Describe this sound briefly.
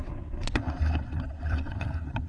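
Footsteps crunching in snow and twigs scraping and snapping against clothing and a body-worn camera, over a steady low rumble.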